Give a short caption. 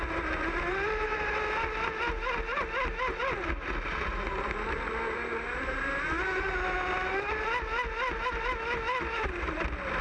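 Pro Boat Miss Geico RC racing catamaran's motor running at speed, its whine rising and falling with the throttle and wavering rapidly in stretches, over a rush of water and wind.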